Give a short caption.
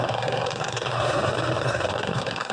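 Scroll saw with a number seven blade cutting a ring out of a thick laminated wood bowl blank, running steadily.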